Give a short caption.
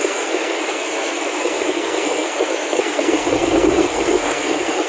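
Shallow mountain river running over rocks: a steady rush of flowing water.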